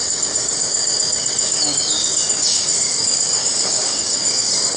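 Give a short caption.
Tropical rainforest ambience: a steady high-pitched insect drone.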